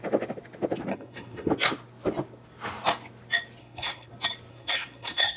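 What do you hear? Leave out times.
Feta crumbles shaken out of a plastic tub into a glass bowl, an irregular rustling patter.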